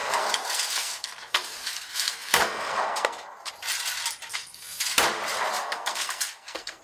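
A series of 9mm pistol shots from a Rost Martin RM1C, fired one at a time about a second or two apart, each a sharp crack.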